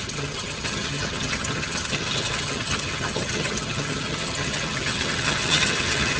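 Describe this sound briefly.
Onions, tomatoes and broccoli frying with a steady sizzle in an enamelled wok, with a few soft knocks as handfuls of broccoli florets are dropped in.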